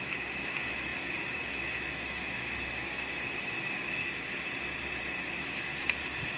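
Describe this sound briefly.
Steady whir of an electric motor running.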